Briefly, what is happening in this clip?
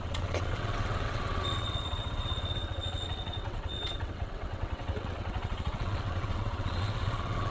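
Royal Enfield Himalayan's single-cylinder engine running steadily at low road speed, the throttle easing and picking up a little.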